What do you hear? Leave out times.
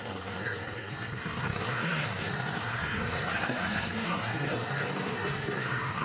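John Deere 5310 tractor's three-cylinder diesel engine running hard under heavy draft load while pulling a tillage implement.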